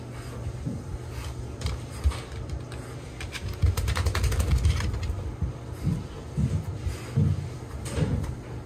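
Towel rustling and rubbing over a wet beagle's coat, with a short burst of rapid flapping about three and a half seconds in as the dog shakes itself off.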